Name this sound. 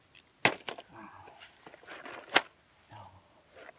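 plastic toys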